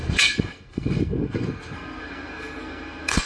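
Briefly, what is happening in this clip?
Steel square tubing clanking and knocking against a steel workbench as it is handled and laid out.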